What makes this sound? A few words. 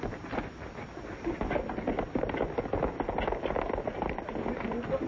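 horse hooves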